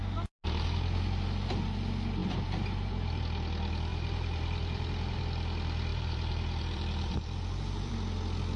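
Backhoe loader's diesel engine running steadily with a low, even drone. The audio cuts out for a moment about half a second in.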